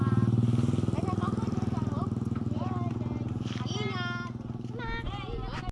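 A vehicle engine idling steadily, a low, even running with a rapid pulse.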